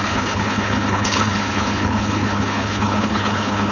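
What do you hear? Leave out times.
Motor-driven meat grinder running with a steady low hum while it grinds hard candy balls.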